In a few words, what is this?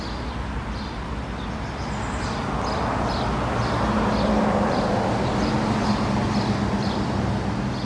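diesel locomotive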